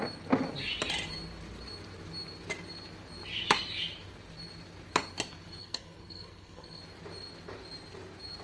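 A metal ladle knocking and clinking against a stainless steel pot several times as a fried pastry is dipped in and lifted out of the bubbling liquid, with short splashy stirring noises.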